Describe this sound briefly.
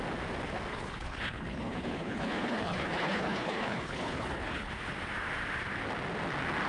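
Freefall airflow buffeting the camera's microphone.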